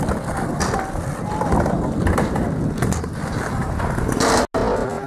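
Stunt scooter's small hard wheels rolling over tarmac and ramp surface, a steady rumble broken by a few sharp clacks of the wheels and deck striking the ground.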